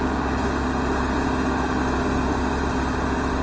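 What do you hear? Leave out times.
Caterpillar 312 hydraulic excavator's diesel engine running steadily under load as the bucket digs through rocky soil.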